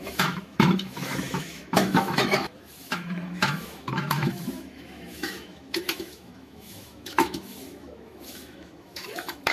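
A spoon clinking, knocking and scraping against cooking pots in a series of irregular strokes as cooked chicken pieces are spooned into a large biryani pot.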